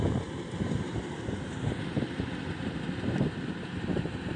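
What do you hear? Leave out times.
Kubota DC-105X combine harvester's diesel engine and threshing machinery running steadily while it harvests rice, mixed with heavy wind buffeting on the microphone.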